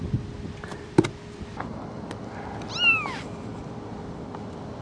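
A 10-day-old kitten mewing once, about three seconds in: a single high, thin cry that falls in pitch. A few light clicks come before it, the sharpest just over a second in.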